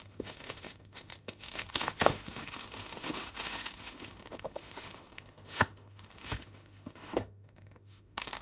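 Clear plastic shrink wrap being torn and crumpled off a small cardboard box: a continuous crinkling crackle with a few sharper snaps.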